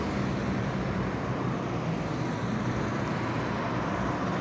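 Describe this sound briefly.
Road traffic passing on a multi-lane city road: a steady wash of engine and tyre noise with a low engine hum underneath.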